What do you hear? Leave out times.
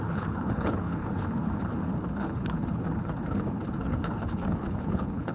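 Steady low rumble of tyre and wind noise inside a velomobile's shell while riding on asphalt.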